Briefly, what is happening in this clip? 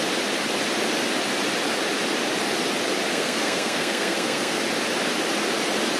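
Steady rushing of a fast-flowing river swollen with snowmelt, its white water churning.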